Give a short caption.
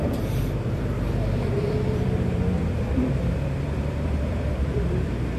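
Interior of a New Flyer Xcelsior XD60 articulated diesel bus on the move: a steady low engine and road rumble.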